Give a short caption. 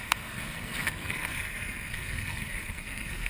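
Speedboat running at speed on open water: a steady rush of engine and water noise, with a few sharp knocks.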